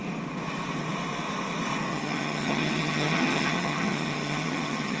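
Ocean surf washing and foaming among shoreline rocks: a steady rushing that swells a little about three seconds in.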